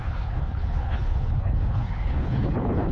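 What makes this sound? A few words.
wind noise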